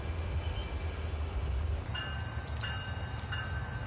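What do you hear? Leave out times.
A train rolling by with a steady, heavy low rumble.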